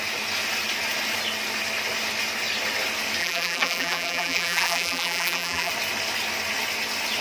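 Fish curry gravy simmering and sizzling in a pan on a gas stove as a wooden spatula stirs the fish pieces, with one sharp knock of the spatula against the pan about three and a half seconds in. A steady low hum runs underneath.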